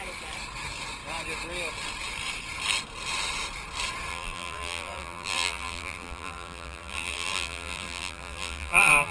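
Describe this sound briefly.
Boat at sea: water washing against the hull, with faint voices now and then.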